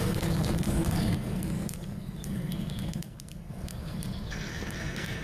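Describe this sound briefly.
Wood campfire crackling, with many short sharp snaps and clicks as sticks are fed into it by hand.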